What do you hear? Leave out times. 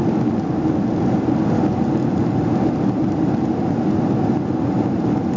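Airliner cabin noise in flight: a steady, unbroken rush of engine and airflow noise, mostly low in pitch, with a faint steady hum on top.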